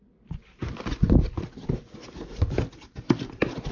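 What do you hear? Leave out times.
Cardboard shipping box being opened and handled.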